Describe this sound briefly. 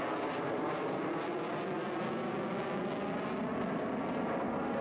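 CF-18 Hornet fighter jet's twin General Electric F404 engines running in full afterburner, a loud steady jet noise with faint gliding tones running through it as the jet passes.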